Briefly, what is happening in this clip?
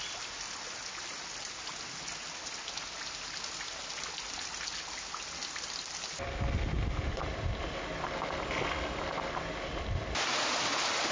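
Water rushing over a small waterfall and cascades in a rocky gorge.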